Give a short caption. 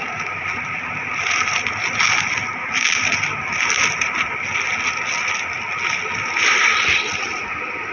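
Plastic courier mailer crinkling and tearing as hands pull it open, with many sharp crackles of the plastic throughout.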